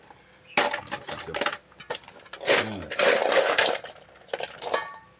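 Large blood cockle shells clattering against each other and the aluminium bowl as they are dropped and moved about by hand, in several bursts of sharp clicks, the loudest a little after the middle.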